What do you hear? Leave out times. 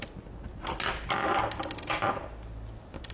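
Small clicks and scrapes of a precision Torx screwdriver working tiny screws in a cell phone's plastic body, with light handling taps of the phone and screws on a wooden desk.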